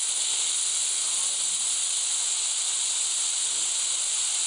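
Tiny hydrogen-oxygen rocket engine, fed with gas from a water-electrolysis chamber, burning with a steady, even hiss of sustained combustion. It is running at only about 6 psi of chamber pressure, not enough for supersonic flow out of the nozzle.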